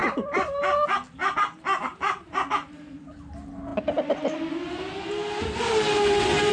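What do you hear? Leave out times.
Chickens.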